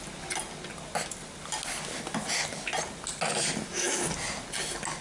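A spoon clinking and scraping lightly against a dish in small scattered taps while a baby is spoon-fed, with a couple of louder short breathy noises from the baby a little after three seconds in.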